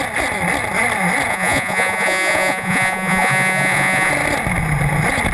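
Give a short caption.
Small nitro engine of a 1/8-scale RC buggy, heard from a camera mounted on the car, revving up and down over a steady rush of wind and tyre-on-dirt noise. The first stretch is duller, with uneven knocks and clatter.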